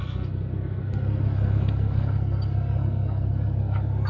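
Lexus SUV's engine idling steadily, a low drone that gets louder about half a second in. A short metallic clink near the end as the winch line is unhooked from the steel front bumper.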